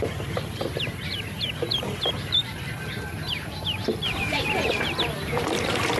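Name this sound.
pouring water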